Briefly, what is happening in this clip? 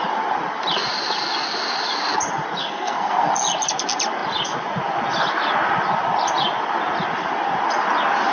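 Rufous hummingbird giving sharp, high chip calls, dozens of them scattered irregularly, over a faint steady hiss.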